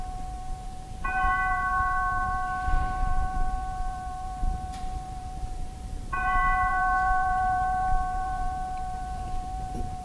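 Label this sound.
bell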